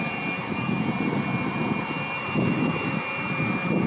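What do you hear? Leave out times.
Handheld leaf blower running with a steady high whine.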